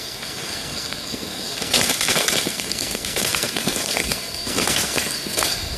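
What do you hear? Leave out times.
Bursts of wing flapping from a wounded, shot junglefowl.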